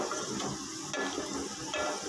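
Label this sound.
frying onions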